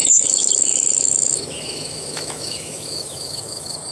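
Insects trilling: a steady high-pitched trill, louder and buzzier for the first second and a half, with a high chirp repeating about three times a second beneath it.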